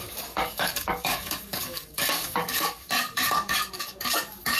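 Steel bowl and spoon clinking and knocking against a large metal pot as chopped ghee-fried nuts are tipped and scraped into roasted flour: a quick, irregular run of knocks, a few of them ringing briefly.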